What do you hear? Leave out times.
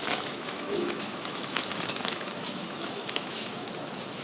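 Clear plastic bag crinkling as fingers handle it.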